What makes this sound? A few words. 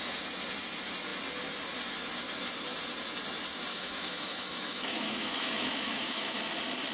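welder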